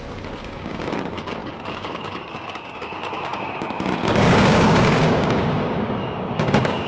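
Fireworks going off: a steady crackle of small bursts that swells about halfway through into a loud, dense volley of bangs and crackling. There is a sharp crack near the end, and a thin high whistle comes and goes over it.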